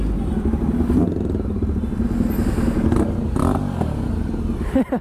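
KTM Duke single-cylinder motorcycle engine running at low speed as the bike rolls in and stops, cut off about five seconds in.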